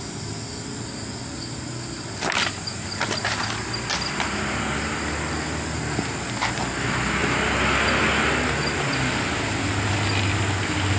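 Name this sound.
vehicle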